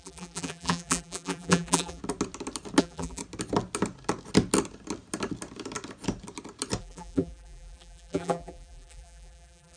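Plastic clicking and tapping of a Rainbow Loom hook against the loom's plastic pegs as rubber-band loops are lifted off the loom. Quick, irregular clicks that thin out to a few scattered taps near the end.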